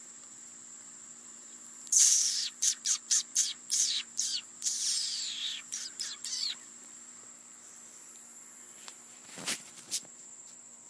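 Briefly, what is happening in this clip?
A steady high insect drone.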